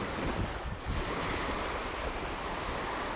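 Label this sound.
ocean waves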